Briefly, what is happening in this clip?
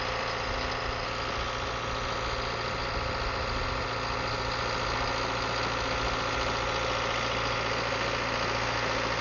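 Diesel engine of a crawler dozer running steadily as it pushes and levels dirt with its blade.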